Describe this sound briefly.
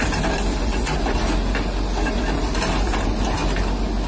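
Diesel engine of a JCB crawler excavator running steadily while its bucket digs into soil, with occasional sharp knocks and clanks from the bucket and arm.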